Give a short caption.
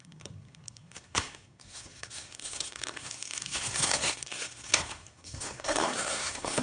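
Speaker packaging being unwrapped: irregular tearing and crinkling of wrapping material, in uneven bursts with short pauses.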